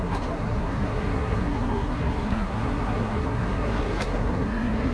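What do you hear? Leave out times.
Supercharged 6.2-litre HEMI V8 of a modified six-speed manual Dodge Challenger Hellcat with catless mid-pipes, heard from inside the cabin while driving at highway speed.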